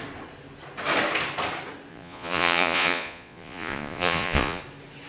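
A kitchen drawer pulled open and rummaged in, with a few scraping, rattling bursts and a dull thud about four and a half seconds in.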